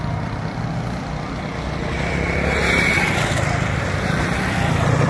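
Steady low rumble of road traffic, getting louder about halfway through as a vehicle goes by.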